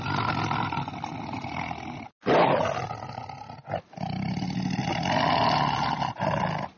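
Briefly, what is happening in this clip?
Tiger roaring in long, loud calls.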